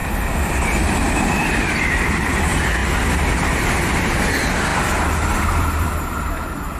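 Renfe long-distance passenger train passing through a station at speed: a rushing rumble of wheels on the rails that builds over about two seconds, holds loud, then fades as the train goes by.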